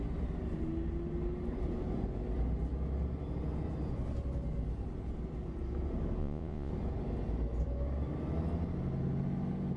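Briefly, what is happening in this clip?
MAN Lion's City 12C city bus under way, its MAN D1566LOH diesel and Voith automatic gearbox running with a deep rumble while the engine note rises and falls as the bus speeds up and slows.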